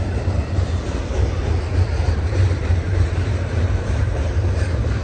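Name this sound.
freight train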